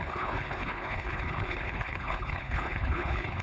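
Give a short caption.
Desert off-road race vehicle's engine running hard at speed, heard through an onboard camera under a dense, steady rush of wind and driving noise, its pitch shifting only a little.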